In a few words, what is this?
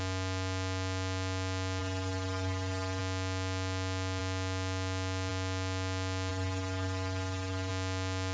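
hum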